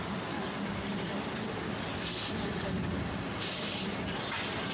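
A generator's steady low hum, with short hissing bursts about two and three and a half seconds in and a sharp clack about four and a half seconds in, from a tent being dismantled.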